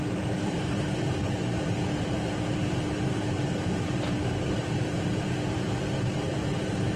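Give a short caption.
Fokker 100 jet airliner parked with a turbine running.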